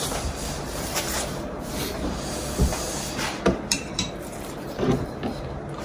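Tableware being gathered up from a table: a handful of light knocks and clinks from chopsticks, a wooden bowl and a ceramic plate, over faint steady background noise.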